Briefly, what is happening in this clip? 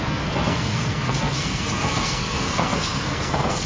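Comboios de Portugal passenger train running past and into a tunnel portal: a steady rumble of wheels on rails.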